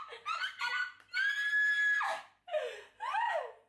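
An excited, high-pitched voice squealing and laughing: a few short calls, then one long held squeal, then two falling whoops near the end.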